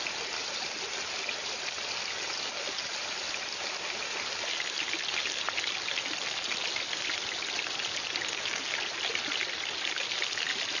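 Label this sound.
stream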